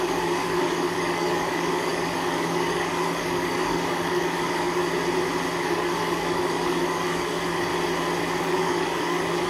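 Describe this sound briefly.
Schaublin 102VM lathe running steadily while a carbide insert tool takes a test turning cut on a steel shaft.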